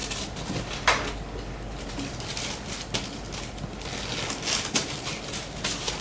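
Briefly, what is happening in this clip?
Thin plastic carrier bag crinkling and rustling in irregular bursts as a kitten paws and steps about on it.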